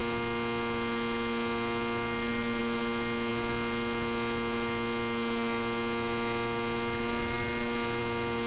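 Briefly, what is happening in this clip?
Electric RC plane's brushless motor and propeller running at a steady cruise throttle, heard through the onboard FPV camera's microphone as an even, unchanging buzzing drone with many overtones.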